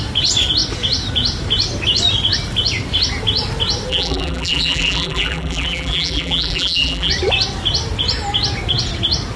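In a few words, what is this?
bird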